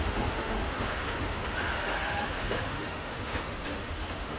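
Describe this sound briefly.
Freight train hauled by an electric locomotive rolling slowly through the yard during shunting: a steady rumble with wheels clicking over rail joints, slowly fading as it moves away.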